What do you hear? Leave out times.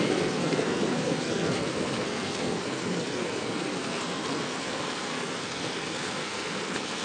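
Thunderstorm: steady rain with thunder.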